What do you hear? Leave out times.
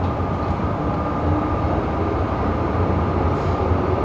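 Interior noise of an MTR M-Train car running on the Island Line: a steady rumble of wheels and running gear heard inside the crowded car.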